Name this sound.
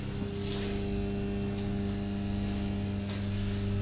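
elevator machinery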